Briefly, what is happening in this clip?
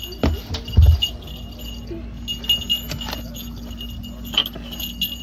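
Jingling bells ringing in several short bursts, with knocks and rustles of handling.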